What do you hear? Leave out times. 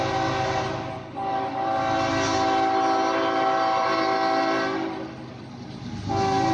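Diesel freight locomotive's multi-chime air horn sounding a string of long blasts for a grade crossing, about five with short breaks, growing louder as the train nears.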